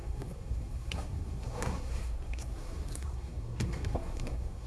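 Clicks and knocks of 3D-printed plastic parts and metal rods being handled and fitted together by hand, with one louder knock near the end, over a steady low hum.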